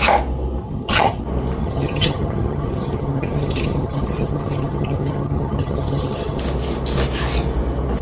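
Kitchen knife chopping on a cutting board: two firm chops about a second apart, then soft scraping and rubbing sounds.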